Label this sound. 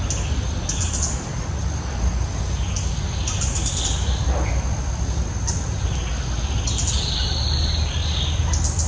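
birds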